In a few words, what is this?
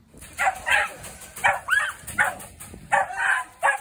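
dog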